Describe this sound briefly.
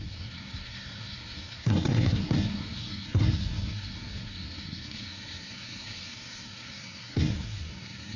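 Aerial fireworks shells bursting overhead: a string of sharp booms, each trailing off in a rumbling echo.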